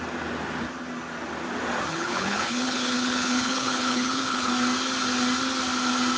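Countertop blender puréeing thick butternut squash soup. The motor picks up speed about two seconds in with a rising whine, then runs steady at high speed.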